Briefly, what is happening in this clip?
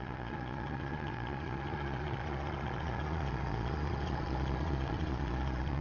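Diesel engine of a Peterbilt semi truck idling with a steady low rumble, growing gradually louder.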